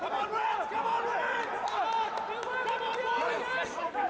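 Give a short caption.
Footballers shouting and calling to each other on the pitch with no crowd noise, broken by the thuds of the ball being kicked.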